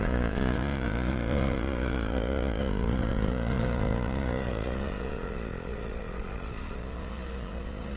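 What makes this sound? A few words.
motorcycle engine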